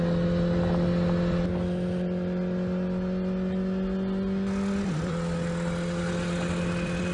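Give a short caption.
Commuter motorcycle engine running steadily as the bike rides along, its pitch climbing slowly.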